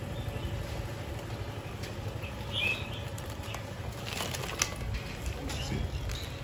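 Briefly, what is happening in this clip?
Steady low rumble of wind buffeting the microphone outdoors.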